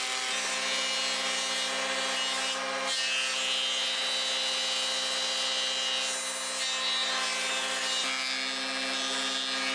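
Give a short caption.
A few light knocks.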